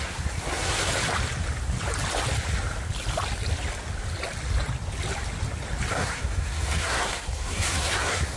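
Small waves lapping and splashing irregularly against a lake shore, under a steady low rumble of wind on the microphone.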